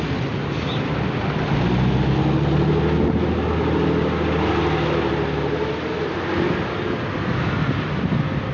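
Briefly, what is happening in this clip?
Traffic noise heard from a moving motorcycle: a steady mix of engine and road noise beside a queue of trucks in a traffic jam.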